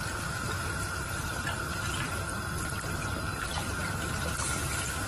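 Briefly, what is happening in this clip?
Beef pieces sizzling and bubbling in their own juices in a pot, with light scattered clicks from a spatula stirring them, over a faint steady high hum.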